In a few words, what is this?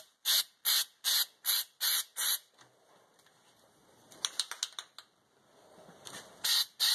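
spray can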